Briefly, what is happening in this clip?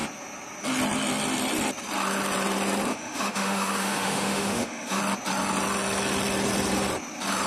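Gouge cutting a spinning walnut blank on a wood lathe: a rough, steady shearing over a low hum.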